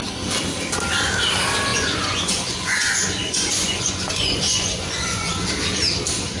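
Scattered crackling and rustling of a thin plastic drink bottle being pressed down into a pot around grass-like leaves, with birds chirping in the background.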